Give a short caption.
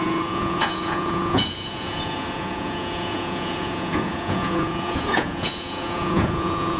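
DF10-10 automatic hydraulic interlocking brick machine cycling.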